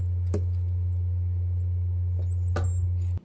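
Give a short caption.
K-Weld battery spot welder firing on nickel strip over lithium-ion cells.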